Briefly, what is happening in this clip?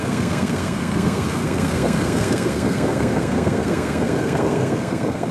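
Small motorcycle engine running steadily while riding along a street, its drone mixed with road noise.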